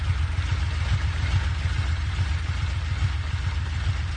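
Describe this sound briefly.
Motorcycle engine idling, a low steady rumble.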